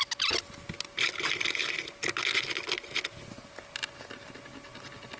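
Hands working at fittings on the top of a wooden door: two stretches of scraping and rustling with several sharp clicks and knocks between them.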